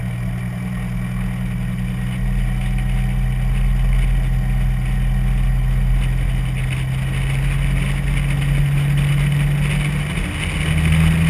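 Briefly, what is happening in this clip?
Light single-engine airplane's piston engine and propeller running at low power while taxiing, a steady drone.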